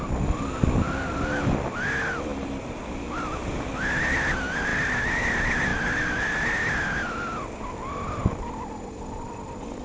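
Yamaha DT200R single-cylinder two-stroke engine revving under way, its note rising and falling with the throttle, held high for a few seconds about halfway through and then easing back. Wind buffets the microphone.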